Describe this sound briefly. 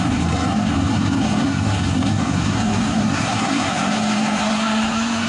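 Supercharged pulling tractor's engine under full load on a hook.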